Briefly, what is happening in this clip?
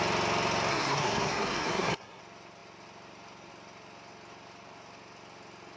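Homemade band sawmill's engine running with the band blade turning, a loud rattling run.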